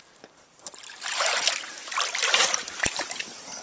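Legs wading through shallow creek water, with two bouts of sloshing and splashing as he steps forward about a second in. A single sharp click comes near the end.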